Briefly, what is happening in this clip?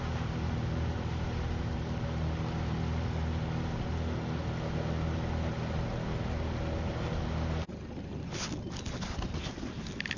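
Boat motor running steadily, with wind noise on the microphone.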